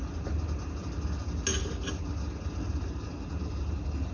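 A steady low hum, with a short metallic scrape or clink of a steel tablespoon against a metal bowl or container about one and a half seconds in.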